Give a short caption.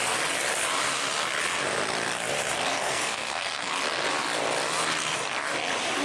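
Several motocross race bikes' engines running hard around the track, revving up and down in a dense, continuous buzz.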